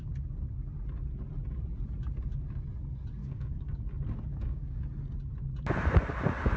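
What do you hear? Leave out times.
Car driving, heard from inside: a steady low road rumble on a dirt track.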